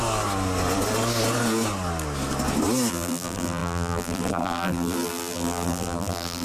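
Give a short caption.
Yamaha dirt bike engine being ridden hard, revving up and down with the throttle and gear changes, its pitch rising and falling several times.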